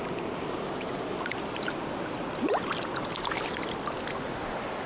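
Shallow river water running steadily over gravel. Two brief sharper sounds come a little past halfway as a chinook salmon is released from the hands and swims off.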